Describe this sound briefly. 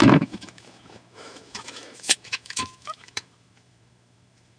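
Thin sheet-metal panels from a butane camp-stove burner being handled: scattered clinks and scrapes of metal.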